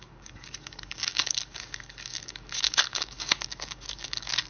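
Foil wrapper of a 2015 Panini Prizm football card pack crinkling and tearing as it is pulled open by hand. It starts about a second in, with sharper crackles around the middle.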